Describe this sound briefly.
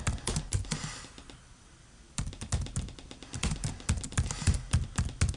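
Typing on a computer keyboard: a steady stream of key clicks.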